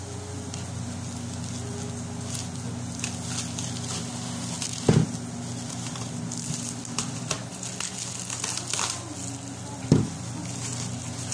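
Plastic cling film crinkling and crackling as it is pulled from the roll and wrapped around a bundle of uncooked samosas. Two dull thumps stand out, about four and a half seconds in and again about nine and a half seconds in.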